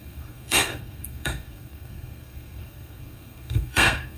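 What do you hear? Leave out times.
Metal fork and spoon clinking against a pot and a plate while serving fish.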